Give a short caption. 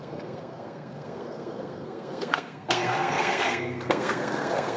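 Skateboard wheels rolling on concrete, building steadily louder, with sharp clacks of the board hitting the ground.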